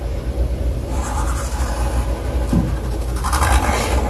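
Sharpie marker tip drawing a circle on white paper, a faint scratching of the felt tip.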